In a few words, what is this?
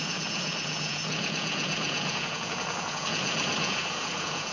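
amplified instruments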